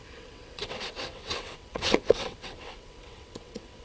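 Scattered soft clicks and scrapes of hands working a computer keyboard and mouse, in three short clusters, with one brief squeak-like blip near the middle.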